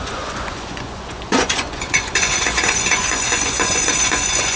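Camp cutlery and food handled by hand, with a sharp knock about one and a half seconds in. A run of light ticks follows over a steady high hiss that starts about two seconds in.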